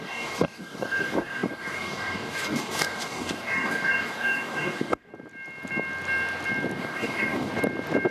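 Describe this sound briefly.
Via Rail passenger train of stainless-steel Budd cars rolling slowly past at close range, wheels clicking over the rail joints, with a steady high-pitched whine of several tones held throughout.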